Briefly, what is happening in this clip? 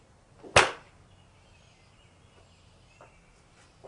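A young child spitting.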